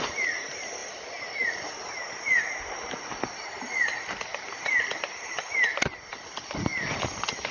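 Night rainforest ambience: a steady high insect drone with a short, high, downward chirping call repeated about twice a second. Leaves rustle and feet crunch in the undergrowth, more busily in the second half.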